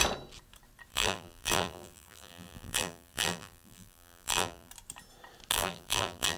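Soft-face hammer tapping a retaining ring into place on a Ford 10R140 transmission's P1 planetary gear set, seating the little clips of its lock ring. About ten sharp taps at an uneven pace, coming quicker near the end.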